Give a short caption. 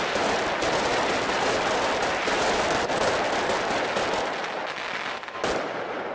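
Fireworks display: rapid sharp bangs of bursting aerial shells over a dense, continuous crackle.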